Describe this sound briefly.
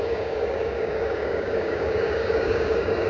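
A Romanian 060-EA class electric locomotive hauling passenger coaches approaches slowly. Its steady hum grows gradually louder as it draws near and begins to pass.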